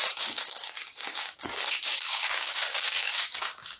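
Thin clear plastic baggie crinkling in the fingers as it is worked open to get the dice out, an irregular run of crackles.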